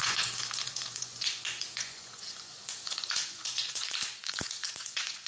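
Black mustard seeds crackling in hot oil in a kadai as a tadka starts: small, irregular pops and clicks, a little quieter about one and a half seconds in, then coming thicker toward the end as the seeds begin to splutter. The crackle is the sign that the oil is hot enough for tempering.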